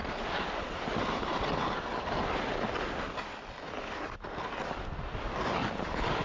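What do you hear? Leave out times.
Wind buffeting the camera microphone of a skier descending a steep snow chute, mixed with the hiss and scrape of skis sliding over packed snow.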